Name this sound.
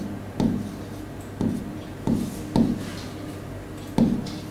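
stylus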